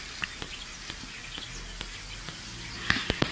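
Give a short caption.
Songbird chirping.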